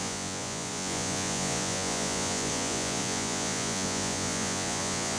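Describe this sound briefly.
Rain-swollen stream and waterfall rushing steadily, raging after days of rain.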